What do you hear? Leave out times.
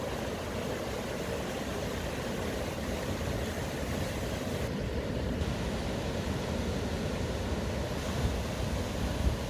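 Heavy surf: a steady low roar of large waves breaking and rushing through whitewater.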